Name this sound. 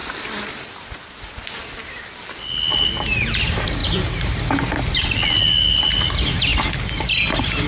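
bird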